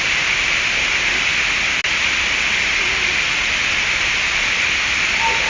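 Steady outdoor background hiss, strongest in a high band, with no distinct event; it cuts out for an instant about one and a half seconds in.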